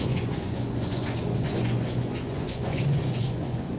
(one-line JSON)
{"title": "Shower rain", "date": "2009-10-04 09:39:00", "description": "A thorough shower in the morning.", "latitude": "52.50", "longitude": "13.45", "altitude": "39", "timezone": "Europe/Berlin"}